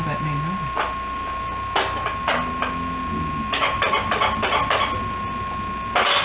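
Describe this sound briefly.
Small toy pieces being handled and knocked together on a box.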